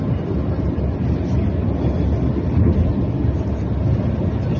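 Steady low rumble of road and engine noise inside a moving car, cutting off suddenly at the very end.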